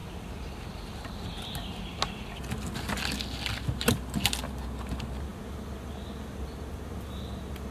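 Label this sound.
hand saw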